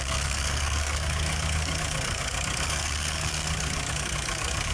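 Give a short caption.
Diesel engines of vintage tractors and a wheeled excavator running under load, their note rising and falling several times as the machines dig and drive, over a steady hiss.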